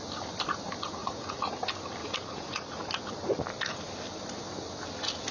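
Close-miked eating sounds of a person biting and chewing cooked beef rib meat off the bone: wet mouth clicks and smacks coming irregularly, several a second.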